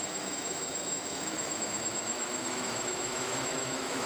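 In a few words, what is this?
drone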